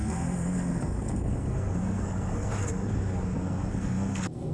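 Can-Am Maverick R side-by-side's turbocharged three-cylinder engine running under way on a dirt track, heard from inside the open cabin, its note stepping up and down as it pulls through the gears. A sharp knock sounds near the end.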